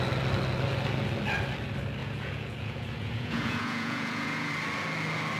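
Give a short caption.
Diesel engines of heavy earthmoving machines, wheeled scrapers and bulldozers, running while they work, a steady low engine drone.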